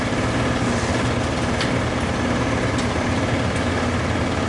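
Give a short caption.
Propane-fuelled engine of a Hyster H30E forklift running.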